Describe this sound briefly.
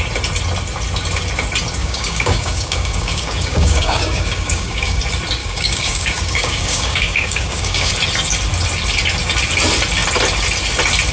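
Chicken pieces deep-frying in a small pot of oil.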